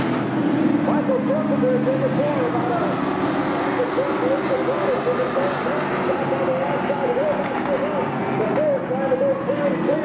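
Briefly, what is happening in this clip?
A pack of race trucks running laps on a short oval, many engines overlapping at once. Their pitch rises and falls as the trucks sweep through the turns and down the straights, in two fuller swells as the pack goes by.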